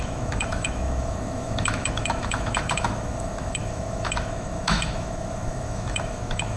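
Typing on a computer keyboard: keystrokes clicking in quick bunches, then more scattered, with one heavier keypress about halfway.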